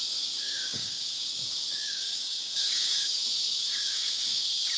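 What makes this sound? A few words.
insects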